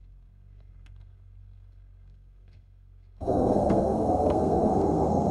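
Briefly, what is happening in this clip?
Loud wind rushing over a microphone, with steady faint high tones above it. It comes in two stretches, each cut off abruptly to a quiet low room hum.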